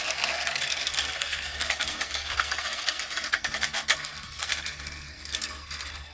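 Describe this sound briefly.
Small electric motor and gears of a 1:18 scale toy remote-control Ferrari 458 Italia whirring as it drives over stone paving, cutting out and starting again several times.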